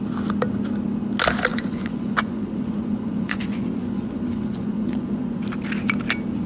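Light clicks and taps of small metal parts being handled as the cap and diaphragm of a VW Autostick control valve are lifted off its housing, the sharpest click about one and a half seconds in. A steady low hum runs underneath.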